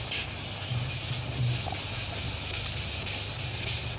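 Cloth duster wiping marker off a whiteboard: a steady rubbing hiss, with two knocks at the start as the cloth meets the board.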